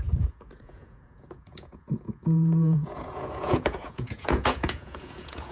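Plastic shrink-wrap on a card box being slit with a blade and torn away: scraping and tearing with a few sharp clicks in the second half, after a quiet first half with faint ticks.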